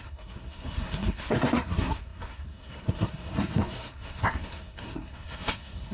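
Plastic wrapping crinkling and rustling in irregular crackles, with a louder cluster about one and a half seconds in, as a plastic-wrapped chair part is pulled out of a cardboard box and unwrapped.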